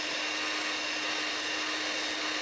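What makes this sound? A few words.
hand mixer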